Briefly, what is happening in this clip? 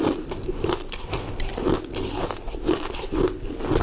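Bites into a purple, waffle-shaped block of frozen sweet ice and chews it.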